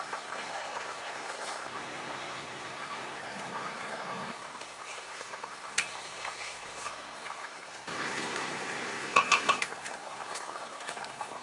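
Duck curry simmering in a metal pan while a metal ladle stirs it, knocking against the pan now and then, with a quick run of clinks a little past the middle.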